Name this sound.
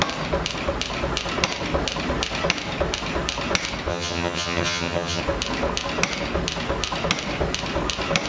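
hammer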